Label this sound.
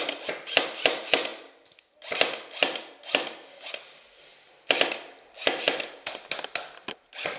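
airsoft gun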